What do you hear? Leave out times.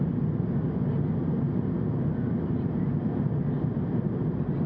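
Steady cabin noise of a jet airliner in flight, heard from inside the cabin: engine and airflow noise blended into a constant low drone that does not change.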